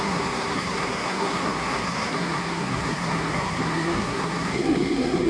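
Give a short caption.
Countertop blender motor running steadily, blending mango pieces with milk and sugar.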